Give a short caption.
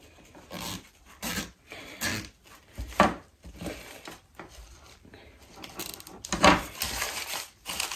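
Artificial flower stems and leaves rustling and crinkling as they are handled and fastened onto a coiled garden hose with a plastic zip tie.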